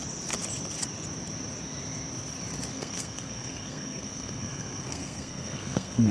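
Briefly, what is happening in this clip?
A cricket's steady high-pitched chirring, faint throughout, with scattered soft clicks and rustles from bonsai wire being wound onto the tree's branches.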